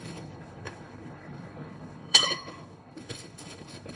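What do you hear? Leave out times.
Metal spoon clinking and tapping against a jar and a glass mixing bowl, a few of the taps ringing.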